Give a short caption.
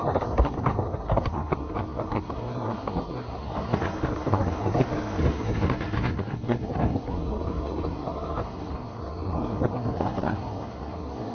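Outboard motor of a small aluminium fishing boat running steadily under way, with wind noise on the microphone.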